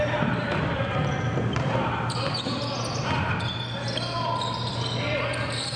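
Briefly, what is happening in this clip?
Basketball being dribbled on a hardwood gym floor during live play, with players and onlookers calling out in a reverberant gym over a steady low hum.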